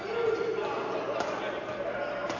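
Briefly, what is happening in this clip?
Doubles badminton in a large indoor hall: sharp racket hits on the shuttlecock and short sneaker squeaks on the court floor, with players' voices and a steady low hum underneath.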